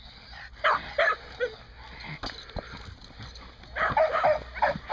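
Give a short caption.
Dog barking and yipping: a few scattered barks.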